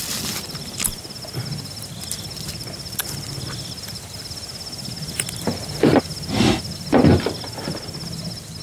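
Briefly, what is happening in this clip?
Night insects, cricket-like, chirring steadily in a high, fast-pulsing trill with brief pauses.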